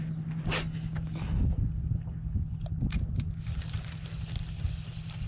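A small boat engine running steadily at low speed, a constant hum, with a few light clicks and knocks over it.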